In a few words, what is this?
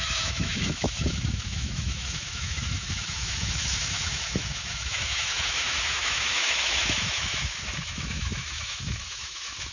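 wind and skis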